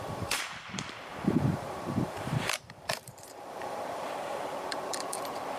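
Norinco NS522 bolt-action .22 rifle firing one subsonic .22 Long Rifle round about half a second in: a single sharp report. It is followed a couple of seconds later by two sharp clacks close together and a few light clicks near the end.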